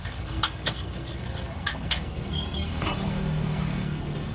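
A metal spatula clanks against a wok a few times in the first half. Underneath, a vehicle engine rumbles steadily and grows louder about three seconds in.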